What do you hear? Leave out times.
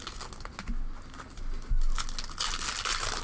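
Foil trading-card pack wrappers being torn open and crinkled in the hands, in repeated irregular rustling bursts, with several short thumps on the table among them.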